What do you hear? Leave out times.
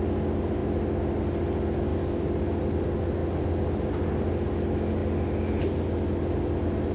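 A large electric cooling fan running with a steady hum and drone, with a few faint clicks from the milking equipment.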